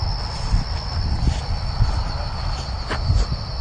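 Night insects trilling steadily at one high pitch, with a low rumble and a few faint clicks of handling underneath.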